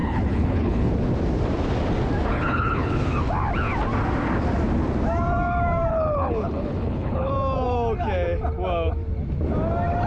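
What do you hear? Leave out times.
Heavy wind rushing over the microphone and the rumble of a steel roller coaster train running at speed through drops, inversions and turns. Riders yell and scream over it in several bursts.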